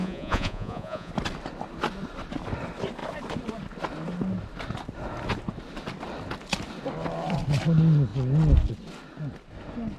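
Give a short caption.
Footsteps crunching and scuffing in snow on a steep climb, with the heavy, voiced breathing of an exhausted runner close to the microphone.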